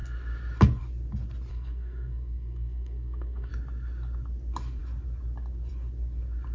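Light clicks and scrapes of a metal bit driver with a T10 bit being set into a screw on a folding knife, with one sharp click about half a second in, over a low steady hum.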